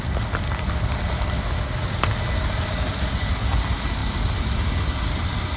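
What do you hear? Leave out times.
Mercedes-Benz S550 4Matic running at low speed and idling, heard as a steady low rumble.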